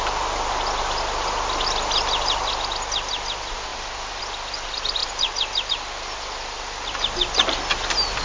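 Small birds singing in several short, rapid trills, high-pitched, over a faint steady background hiss.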